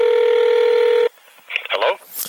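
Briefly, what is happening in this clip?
Telephone line as a call goes through: faint crackle.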